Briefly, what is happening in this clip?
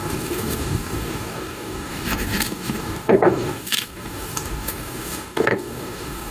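A knife cutting and scraping through a raw lamb carcass, with about half a dozen sharp knocks of the knife and meat against the tabletop.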